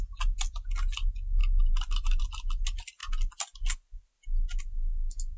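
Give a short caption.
Computer keyboard typing.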